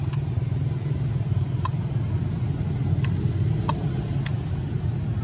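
A steady low rumble, like a running motor, with about eight short, sharp high chirps or clicks scattered through it.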